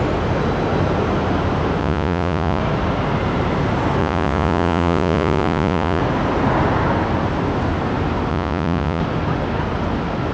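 Steady road and traffic noise from a car driving through city streets, with a low engine hum under an even rush of tyre and street noise.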